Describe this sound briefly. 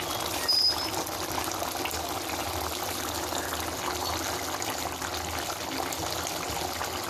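Thick chicken and spinach curry bubbling steadily as it simmers in a pot.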